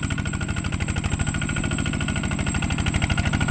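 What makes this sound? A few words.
walking tractor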